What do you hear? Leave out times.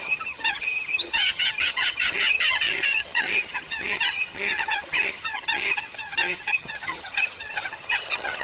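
A mixed flock of waterbirds, common coots with teal and pintail ducks, calling continuously: dense, overlapping short calls and honking notes, over a steady run of lower repeated notes.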